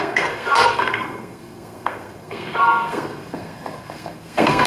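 Metal clanks and clicks from the receiver and bolt of a homemade 23mm bolt-action rifle being loaded by hand, a few knocks ringing briefly like struck metal. One knock comes right at the start, another about half a second in, one about two and a half seconds in, and a closer run of clatter about four and a half seconds in.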